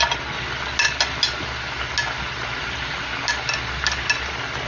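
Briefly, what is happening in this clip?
Suadero beef with nopales, chiles and onions sizzling steadily in a stainless steel pan, while metal tongs click and clatter against a glass bowl and the pan as sliced onion is dropped in. The loudest clank.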